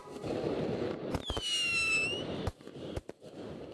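Fireworks going off overhead: a series of sharp bangs over steady crackling, with a whistling firework about one and a half seconds in that drops in pitch and then turns slightly upward.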